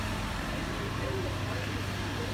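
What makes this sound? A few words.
bus engine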